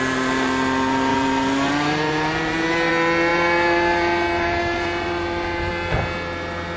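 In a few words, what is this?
model airplane engine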